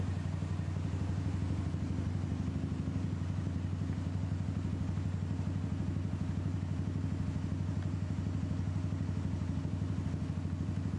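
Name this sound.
buggy engine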